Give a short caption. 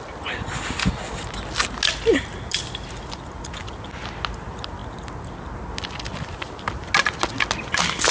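Footsteps and scuffs on a gravelly paved road with scattered clicks, under a low rumble of wind on the microphone.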